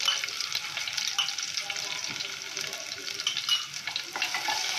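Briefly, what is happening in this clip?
Chopped garlic cloves, curry leaves, mustard seeds and cumin sizzling in hot oil in a pot, with many small crackles. A wooden spatula stirs them, scraping and tapping against the pot.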